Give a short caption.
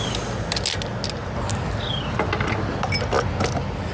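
Light metallic clicks and plastic rattles as the nuts come off the Salem Master chainsaw's side cover and the cover is lifted off the bar studs.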